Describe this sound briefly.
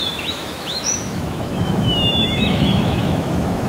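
Ambient creek-side sound.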